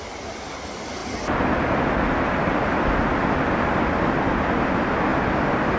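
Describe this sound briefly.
Steady rushing noise of a snowplow train blasting through deep snow.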